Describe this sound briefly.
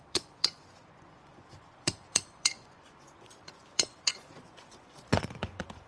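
Claw hammer striking a metal tool set in a freshly drilled hole through asphalt shingles, to widen the hole.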